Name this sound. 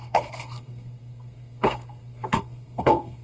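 clicks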